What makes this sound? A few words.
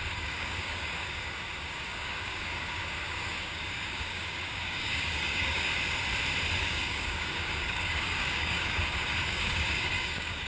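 wind noise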